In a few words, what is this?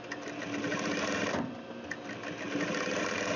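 sewing machine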